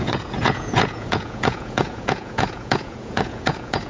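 Shingling hatchet tapping a new cedar shake up into place on a roof: about a dozen sharp, even knocks on the wood at roughly three a second, stopping shortly before the end. The taps drive the shake home while its half-driven nails pull tight.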